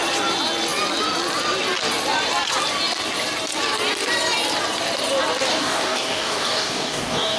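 Indistinct chatter of a crowd of people talking, with a few sharp clicks or taps among it.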